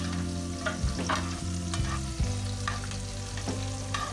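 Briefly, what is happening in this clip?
Food sizzling in a frying pan on a wood-burning stove top while it is stirred with a fork, which scrapes and clicks against the pan.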